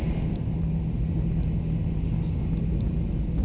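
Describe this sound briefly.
Cabin noise of a Taiwan High Speed Rail train running steadily: a constant low rumble with a steady hum.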